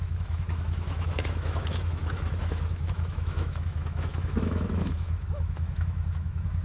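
ATV engine running steadily with a low throb, with scattered knocks and rattles throughout.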